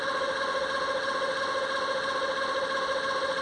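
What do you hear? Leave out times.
Bafang G06 750 W electric geared hub motor spinning freely on the bench with a steady whine.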